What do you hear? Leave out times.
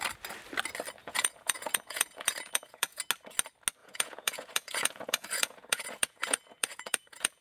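A hammer striking a steel chisel driven into compacted earth.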